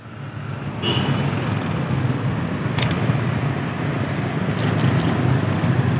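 Street traffic: cars and motorbikes passing close by with a steady low engine hum, fading in from silence at the start.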